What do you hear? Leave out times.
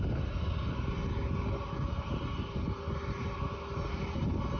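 Jet engines of an Airbus A320 airliner running at low taxi power as it rolls past, a steady whine over a low, gusty rumble.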